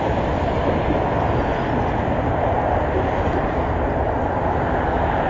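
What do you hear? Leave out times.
Distant RAF Tornado GR4 in flight, its twin RB199 turbofans heard as a steady low rumble.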